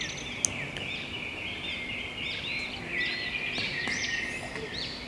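Small birds chirping in the background, with many short rising-and-falling chirps overlapping continuously. A single sharp click comes just after the start.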